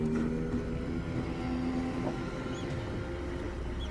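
Outboard motor of a small open river boat running steadily at speed.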